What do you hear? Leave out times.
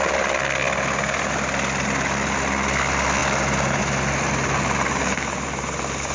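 Eurocopter AS350 B3 Esquilo helicopter coming in to land, its main rotor and single turboshaft engine running loud and steady, with a low rotor hum beneath the turbine noise.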